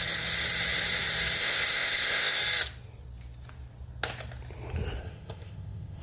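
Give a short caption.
DeWalt electric drill spinning at a steady whine as it backs out a door-mirror mounting bolt.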